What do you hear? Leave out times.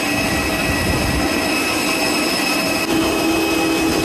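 Steady high-pitched whine of jet aircraft turbines on an airport apron, several whine tones over an uneven low rumble.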